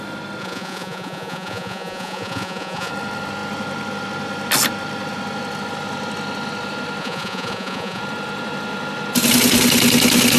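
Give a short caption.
Teletype Model 33 KSR switched on, its motor humming steadily.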